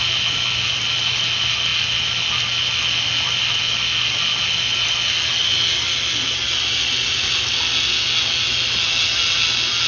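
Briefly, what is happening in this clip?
Small electric motor driving a K'NEX conveyor's plastic gears and chain.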